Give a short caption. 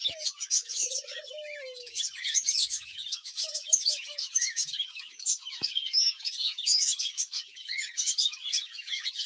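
A flock of budgerigars chattering and chirping without pause, high and dense.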